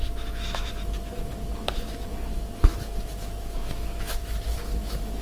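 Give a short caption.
Crochet hook working T-shirt yarn: soft scraping and rubbing of the yarn against the hook as single crochet stitches are pulled through, with a few faint clicks.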